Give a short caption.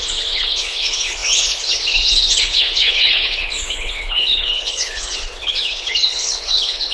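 Dense, rapid high-pitched chirping and twittering of songbirds, many short notes overlapping.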